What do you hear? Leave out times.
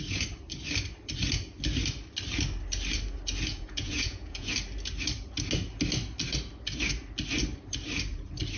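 Hand vegetable peeler scraping the skin off white asparagus spears on a wooden cutting board.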